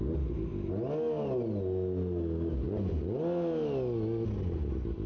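Kawasaki ZX-6R's inline-four engine through an SC Project aftermarket exhaust, revved twice. Each time the pitch rises sharply and falls back to a steady low running note.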